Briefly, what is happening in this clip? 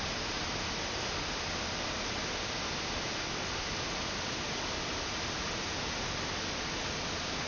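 A continuous pure 9352 Hz sine-wave test tone, a single high-pitched whistle held at a constant level.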